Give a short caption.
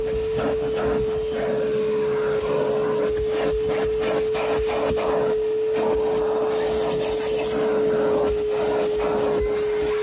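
Vacuum cleaner running with a steady motor whine, with scraping and clicking from the nozzle working over the truck's carpet.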